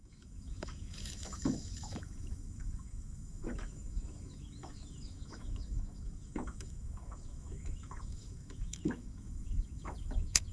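Low wind rumble with small waves lapping against a fishing boat's hull, and scattered light knocks and clicks, the loudest near the end.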